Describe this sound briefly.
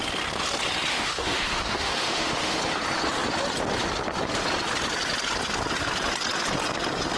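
Class 37 and Class 26 diesel locomotives double-heading a train under power, heard from an open carriage window with wind rush. The engines run steadily and hard.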